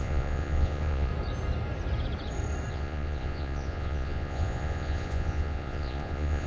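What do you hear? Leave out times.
Steady low mechanical rumble with several constant whining tones over it and brief high squeals that come and go.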